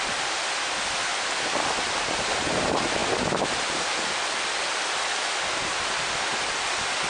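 Garden waterfall falling steadily: an even, continuous rush of water.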